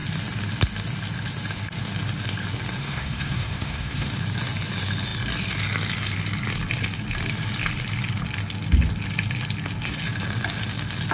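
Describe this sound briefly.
Sesame-crusted fish steaks sizzling and crackling in a ridged grill pan.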